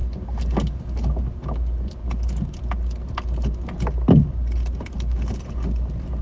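Pliers and wiring handled while crimping a red butt connector onto a wire: light metallic clicks and rustling, with one sharp click about four seconds in, over a steady low hum.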